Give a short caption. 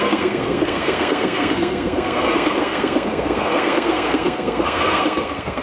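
Regional passenger train passing across a level crossing at close range.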